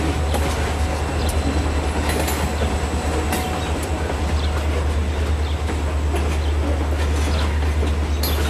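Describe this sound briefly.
N scale model train running on the layout: a steady low hum with light clicking of the wheels over the rail joints.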